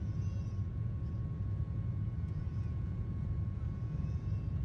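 Steady low rumble of a jet airliner's engines and rushing air, heard from inside the passenger cabin during the climb after takeoff, with a faint steady hum.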